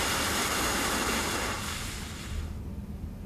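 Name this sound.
breath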